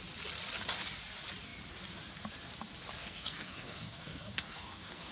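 Outdoor ambience: a steady high-pitched hiss with scattered light rustles and clicks as macaques move over a log and dry leaves, and one sharper click about three-quarters of the way in.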